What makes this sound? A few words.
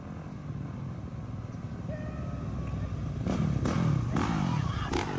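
dirt bike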